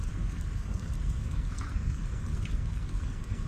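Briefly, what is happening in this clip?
Melting ice dripping and trickling into water: many small scattered drips and ticks over a steady low rumble.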